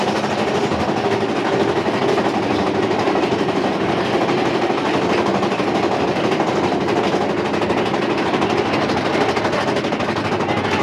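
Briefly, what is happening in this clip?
Big Thunder Mountain mine-train roller coaster cars running along the track: a loud, steady rattle and rumble of the wheels on the rails.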